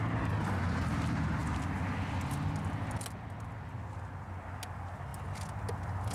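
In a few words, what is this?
wooden box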